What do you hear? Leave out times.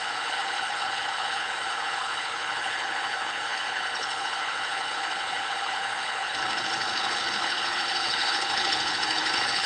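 Grizzly G0704 milling machine running, its half-inch end mill cutting a shallow slot across a metal workpiece: a steady motor and spindle whine.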